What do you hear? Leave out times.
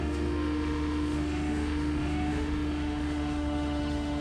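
Propeller engine of an ultralight trike (motorised hang glider) droning steadily overhead, one held pitch with its overtones.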